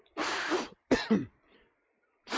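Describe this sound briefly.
Water sloshing and splashing quietly in a creek.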